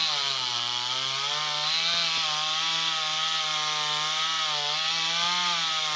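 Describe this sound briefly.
Two-stroke petrol chainsaw running at full throttle with its chain cutting through a mango tree trunk.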